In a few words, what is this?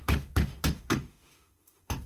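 carving axe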